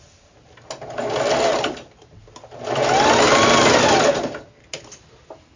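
Electric domestic sewing machine stitching through fabric in two short runs, about a second and then about a second and a half, the motor speeding up and slowing down each time. A couple of sharp clicks follow near the end.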